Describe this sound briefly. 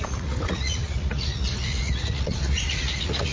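Rowboat being rowed on a lake: oars dipping and splashing in the water.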